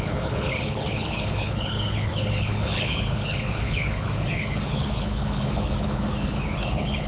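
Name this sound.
goat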